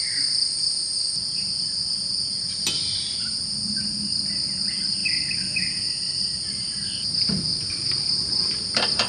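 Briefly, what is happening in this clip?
A steady, high-pitched insect chorus carries through the dusk forest.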